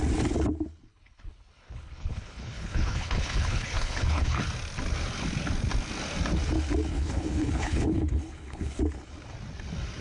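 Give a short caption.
Wind buffeting the rider's camera microphone, mixed with the rumble and rattle of a mountain bike rolling fast over a rocky forest trail.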